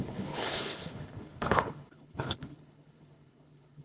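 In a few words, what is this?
dishes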